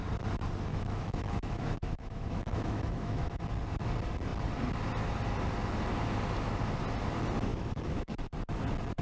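Honda MSX125SF's 125 cc single-cylinder four-stroke engine running steadily at a cruise of about 50 mph, with rushing wind noise on the onboard recording.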